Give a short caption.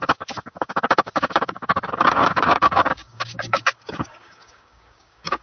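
Kitchen knife chopping soft roasted eggplant on a wooden cutting board.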